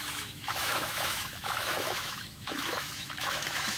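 Water splashing and sloshing in irregular surges, about one to two a second.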